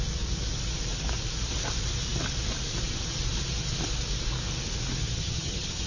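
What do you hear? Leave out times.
Thinly sliced beef sizzling on a hot Blackstone propane flat-top griddle.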